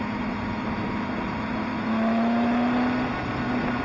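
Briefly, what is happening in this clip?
Motorcycle engine running while riding, heard from on the bike.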